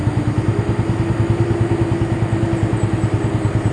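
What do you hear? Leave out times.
Steady engine drone of traffic on a steep mountain road, its pitch wavering slightly.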